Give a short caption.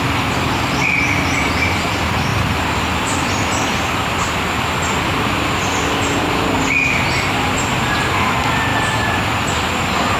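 Outdoor riverside ambience.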